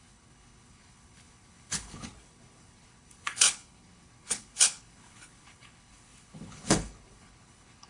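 Metal-on-metal clicks and knocks from reassembling an electric motor by hand, the end bell and through-bolts being fitted: about half a dozen sharp hits spread out, the loudest about six and a half seconds in.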